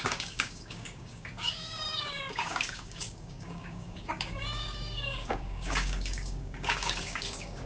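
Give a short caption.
Wet kitten yowling in distress while being bathed.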